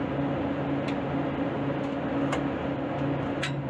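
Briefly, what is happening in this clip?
Steady hum of walk-in freezer refrigeration equipment running, with a few single light clicks as the sensor wiring is handled.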